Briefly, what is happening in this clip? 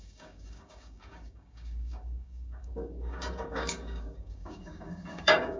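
Steel parts of an old rusty Morso mitre guillotine being taken apart by hand with a spanner: nut and bracket handling gives irregular metallic clicks and clinks.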